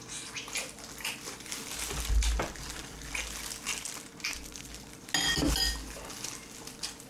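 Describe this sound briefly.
Close-miked eating of soy-sauce-marinated raw shrimp with rice: wet chewing and smacking, shell handled in gloved fingers, and light clinks of a spoon on the bowl and plate.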